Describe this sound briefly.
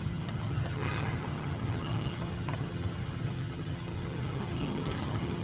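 Rustling, crackling and scraping of dry leaves, rubbish and soil as a small loa tree is dug out at its base, with short clicks throughout.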